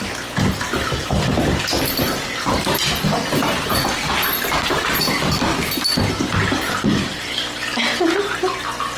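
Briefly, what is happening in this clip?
A Doberman puppy moving about on a hardwood floor.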